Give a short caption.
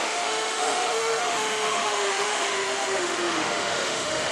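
V8 engine of a hot rod pulling tractor running at full throttle while dragging a pulling sled.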